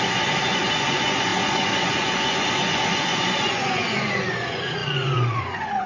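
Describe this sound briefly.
Electric stand mixer running at high speed, its wire whisk beating egg whites.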